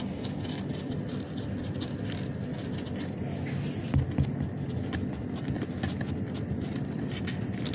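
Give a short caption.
Rustling and scraping against a cardboard box.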